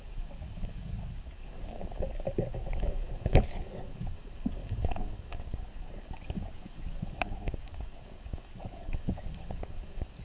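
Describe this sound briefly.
Muffled underwater sound of moving water against a submerged camera: a continuous low rumble with scattered small clicks and knocks.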